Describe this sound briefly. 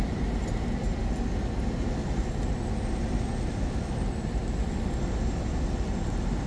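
Steady engine and tyre noise inside a semi-truck cab at highway speed, a dense low rumble with a faint steady high whine over it.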